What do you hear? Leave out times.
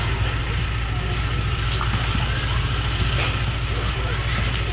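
Steady low hum of a large indoor arena's room noise, with indistinct background voices and a few faint sharp knocks.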